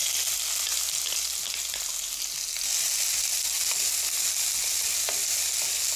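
Chopped onion sizzling in hot oil with cumin seeds in a kadai and being stirred with a spatula. The hiss starts as the onion goes in and grows louder about three seconds in, with scattered crackles throughout.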